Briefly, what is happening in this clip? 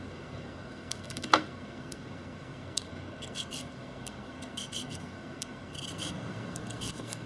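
Kitchen knife slicing a raw carrot into rounds on a wooden cutting board: crisp chops as the blade cuts through and taps the board.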